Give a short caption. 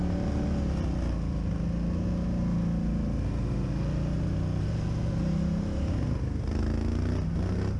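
ATV engine running close up, its pitch rising and falling over and over as the throttle is worked while climbing a snowy trail.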